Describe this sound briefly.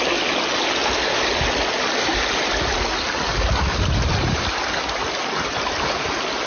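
Shallow creek water running and trickling over rocks, a steady rushing hiss.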